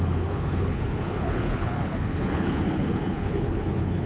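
A motor vehicle engine running steadily with a low, even rumble.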